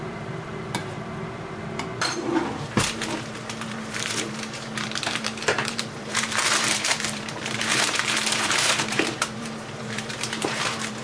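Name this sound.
plastic packaging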